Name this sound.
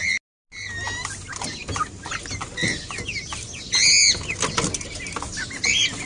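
chicken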